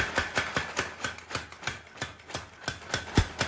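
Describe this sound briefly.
Steady, fast hammering on hot steel as a bearing ball is forged into a knife blade.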